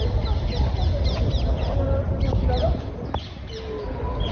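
Small songbirds chirping in quick, repeated short falling notes, over a steady low rumble of wind on the microphone. Two brief clicks come in the middle.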